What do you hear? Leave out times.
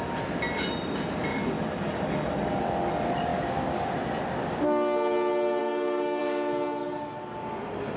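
CSX freight train's lead GE ES40DC locomotive sounding its air horn in several blasts for a road crossing.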